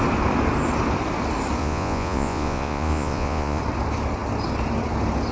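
Steady outdoor street ambience: an even, low rumble of road traffic with no distinct events.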